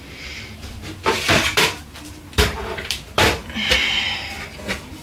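Handling noise: about five sharp knocks and bumps over two seconds, followed by rustling, as a handheld phone camera is moved and an analog bathroom scale is reached for.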